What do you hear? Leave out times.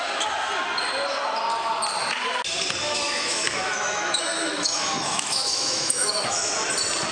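Basketball gym sounds: players' and spectators' voices, with a basketball bouncing on the hardwood floor.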